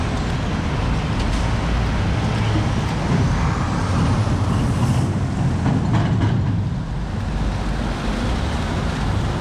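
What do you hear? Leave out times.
Road traffic of cars and trucks driving on wet, slushy streets, with a steady heavy rumble.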